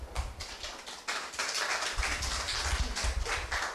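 A small audience applauding, with dense clapping throughout. Low thumps from a handheld microphone being handled come in about halfway through.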